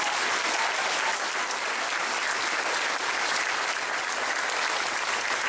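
Audience applauding, a dense, steady clapping with no let-up.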